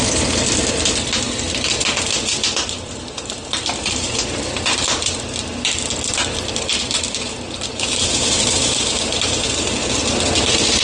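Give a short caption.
Food sizzling in a hot pan, with frequent sharp clicks and knocks throughout.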